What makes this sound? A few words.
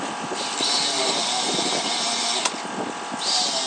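electric drill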